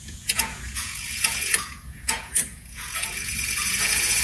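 Grandfather clock movement ticking and clicking at a low level, with scattered sharp clicks of its chime mechanism; near the end a faint mechanical whir builds as the chime train begins to run.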